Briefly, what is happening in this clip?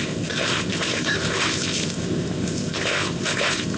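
Muddy water trickling and flowing through a shallow concrete drainage ditch at a culvert mouth.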